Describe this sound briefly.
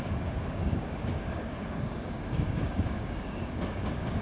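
TEP70 passenger diesel locomotive with its V16 diesel engine rumbling as it rolls slowly in, hauling coaches, with irregular low thumps of wheels over the track.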